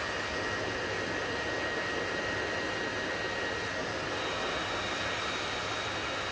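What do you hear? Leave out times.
Handheld hair dryer running steadily, blowing air onto hair: a constant rush of air with a thin, steady high whine from the motor.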